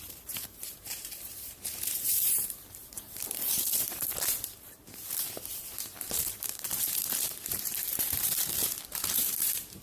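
Paper sheets and a printed snakes-and-ladders game mat rustling and crinkling as they are handled and spread out by hand, in irregular scrapes and crackles, with the sharpest crackle near the end.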